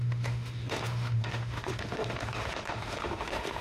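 Clear plastic zip-lock bag of wood shavings being pulled open and handled: crinkling plastic with many small, irregular crackles.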